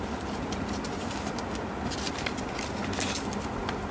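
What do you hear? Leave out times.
Paper inserts and a clear plastic packaging tray being handled, with scattered crinkles and sharp clicks over a steady hiss.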